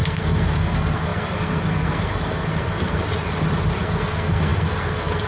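Steady low drone of a fire engine's diesel engine running its pump, with wind buffeting the microphone.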